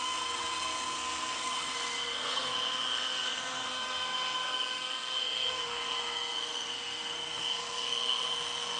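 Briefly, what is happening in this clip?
Power drill running steadily under load, driving an oil-priming tool that spins the oil pump of a new 4.3 litre Vortec V-6 to push thick, cold oil through the engine. A steady whine holding a few fixed pitches.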